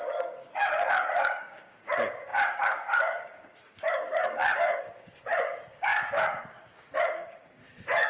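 A dog barking over and over, in short barks about one or two a second.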